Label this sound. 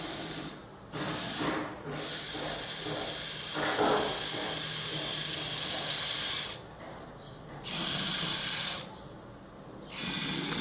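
servo motor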